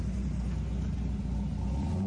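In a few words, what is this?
car engine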